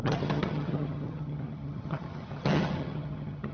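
Aerial fireworks shells bursting: three sharp bangs in quick succession at the start, then softer pops and another loud bang a little under three seconds in, each trailing off in a rumble.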